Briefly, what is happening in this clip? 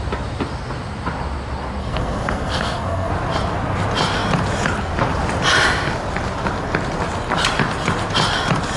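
A woman running on a pavement, her footsteps getting louder as she comes closer.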